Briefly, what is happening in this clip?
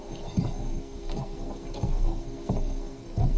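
Muffled knocks, bumps and water slapping against a fishing kayak's hull while a fish is fought and reeled in.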